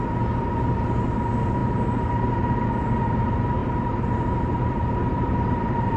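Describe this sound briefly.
2004 Orion VII CNG bus's Detroit Diesel Series 50G natural-gas engine and ZF Ecomat 2-HP592C automatic transmission running at a steady pitch with a constant whine over a low rumble.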